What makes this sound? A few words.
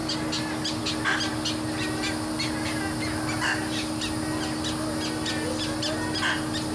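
bird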